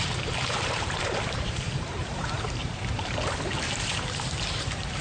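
Monkeys splashing in shallow muddy water: a loud splash right at the start, then scattered smaller splashes and sloshing.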